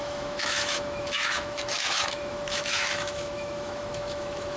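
Dry wood shavings and small kindling handled by hand for a freshly lit fire: four short, crackly rustles in about two and a half seconds, over a steady faint hum.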